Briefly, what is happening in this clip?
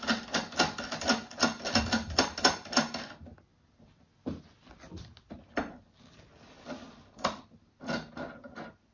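Hand-tool work on the press.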